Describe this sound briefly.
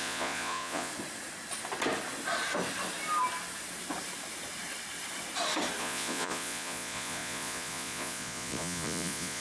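GWR 5600 class 0-6-2 steam tank engine No. 5619 moving slowly.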